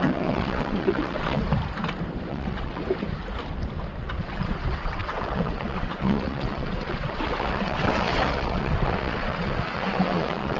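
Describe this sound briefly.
Steady wind buffeting the microphone over water sloshing against a small boat at sea, with scattered small knocks.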